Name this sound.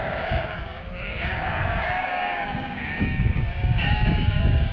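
sheep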